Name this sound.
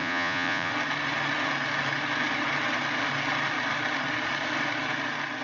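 blender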